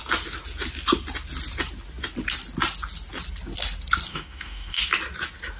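Close-up biting, crunching and chewing of crisp raw vegetables, with several sharper, louder crunches in the second half.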